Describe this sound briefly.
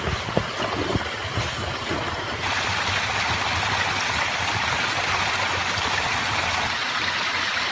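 Steady rushing and gurgling of a small forest creek, its level stepping up and down several times.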